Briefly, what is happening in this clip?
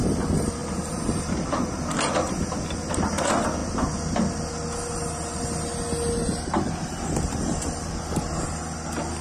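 L&T-Komatsu hydraulic crawler excavator working in soil: its diesel engine runs steadily under load with a hydraulic whine that comes and goes.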